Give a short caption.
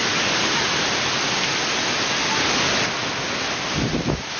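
Waterfall pouring close by.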